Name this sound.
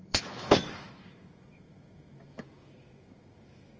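rifle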